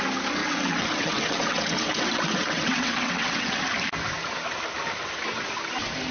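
Water from three wall spouts splashing steadily into a stone-edged pond, with a brief break about three and a half seconds in.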